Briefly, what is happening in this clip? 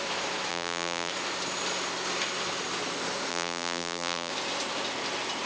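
Tractor-driven Heizohack wood chipper running flat out, chipping branches and blowing wood chips out of its discharge chute.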